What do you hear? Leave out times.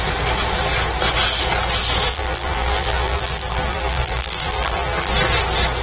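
Soft rustling and rubbing of paper: a paper tag is slid into a journal page's pocket and the page is turned, over a low steady hum.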